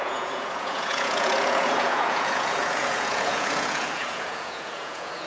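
Street traffic: a large vehicle passing, a broad rushing noise that swells to its loudest about one and a half seconds in and then fades.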